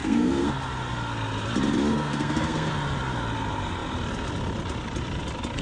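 Single-cylinder fuel-injected two-stroke engine of a KTM 300 XC TPI dirt bike running at low revs, heard from the rider's position. Two short, louder bursts come about half a second and two seconds in.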